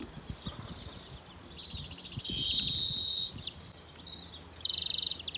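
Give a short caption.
Greenfinch calls.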